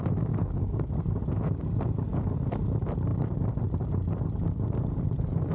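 Harley-Davidson Street Glide Special's V-twin engine and exhaust running steadily at cruising speed, with wind rushing over the microphone.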